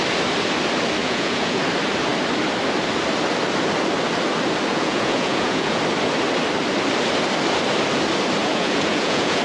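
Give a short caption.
Ocean surf washing onto a sandy beach, a steady rushing noise with no clear breaks between waves.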